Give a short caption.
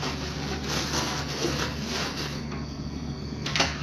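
Shredded-paper packing rustling and crinkling inside a cardboard shipping box as hands dig through it, in irregular bursts.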